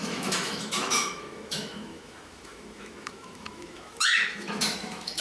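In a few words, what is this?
lorikeet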